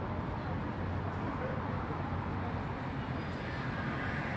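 Busy city street ambience: a steady rumble of road traffic with the chatter of passers-by mixed in.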